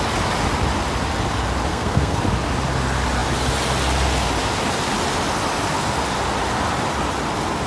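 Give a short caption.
City road traffic on wet tarmac: a steady hiss of tyres and passing vehicles.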